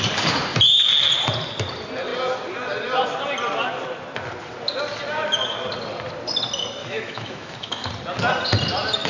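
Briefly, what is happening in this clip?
Indoor floorball game: players calling out, sticks knocking the ball and short high squeaks on the hall floor.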